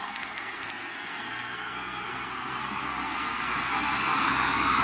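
A car approaching on the street, its engine and tyre noise growing steadily louder.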